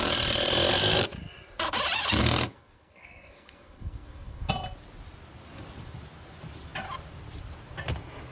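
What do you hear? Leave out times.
DeWalt cordless impact driver driving screws through a steel antenna mounting bracket into a wooden eave, in three runs.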